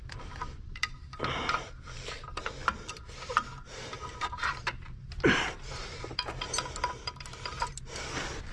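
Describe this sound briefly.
Metal brake parts being worked by hand on a truck's drum brake: irregular clinks, knocks and scrapes as the brake shoes and springs are wrestled into place without a spring tool. Heavy breathing from the effort and a steady low hum run underneath.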